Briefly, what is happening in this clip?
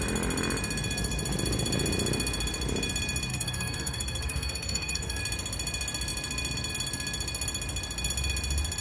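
Mechanical OSPA Saxby-type level-crossing bells ringing without a break, a rapid metallic clatter that warns of an approaching train.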